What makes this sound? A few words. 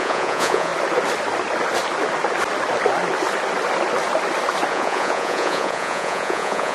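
river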